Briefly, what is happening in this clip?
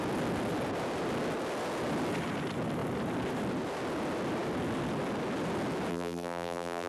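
Steady, loud rush of freefall wind across the camera microphone, an even noise with no engine tone or voices.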